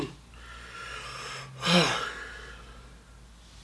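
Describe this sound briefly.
A man burping after gulping fizzy cola.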